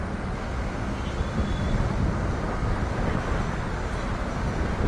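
Car driving slowly: steady low rumble of engine, tyres and wind, as heard by a camera mounted on the car's hood.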